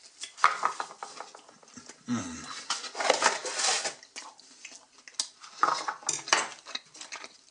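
Empty cardboard takeaway boxes being handled and folded shut on a wooden tabletop: several bursts of scraping and rustling with light knocks.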